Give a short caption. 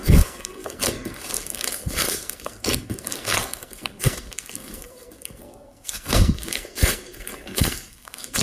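A large mass of slime mixed with clay and floam beads being squeezed, stretched and pressed by hand: an irregular run of sticky clicks, pops and crackles, with a few louder pops along the way.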